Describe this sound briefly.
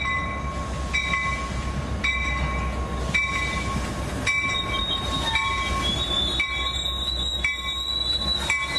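A New Jersey Transit push-pull passenger train's coaches rolling close past, with a steady low drone and a slowly rising high whine.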